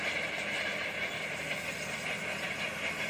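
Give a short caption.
SHANTUI crawler bulldozer's diesel engine running steadily under load as it pushes soil with its blade.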